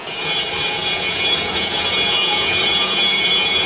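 Die grinder with a carbide porting burr cutting the aluminium of an RB26 intake port. It winds up over the first half second, runs as a steady high-pitched whine over a grinding hiss, and stops near the end.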